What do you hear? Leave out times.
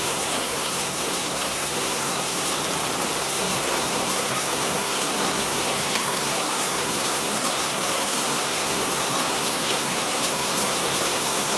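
Light rain falling steadily: an even hiss with the faint patter of individual drops.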